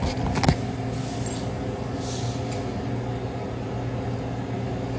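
A steady low machine hum with a few even tones, and one sharp click a little under a second in, followed by faint rustles.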